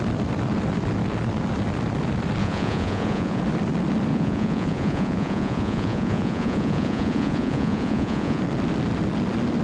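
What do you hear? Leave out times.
Loud wind noise on the microphone at riding speed, with the 2019 Suzuki GSX-R750's inline-four engine running underneath.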